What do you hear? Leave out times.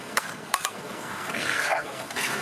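Indistinct voices over a steady background noise, with a few sharp clicks or knocks.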